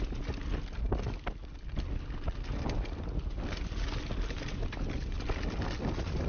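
Mountain bike ridden fast down a dirt forest trail: wind buffeting the camera microphone and tyres rumbling over the ground, with many irregular clicks and rattles from the bike over the bumps.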